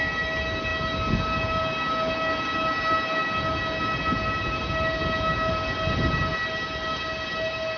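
A parked Airbus A319's auxiliary power unit whining steadily at one high pitch with several overtones, fading out near the end.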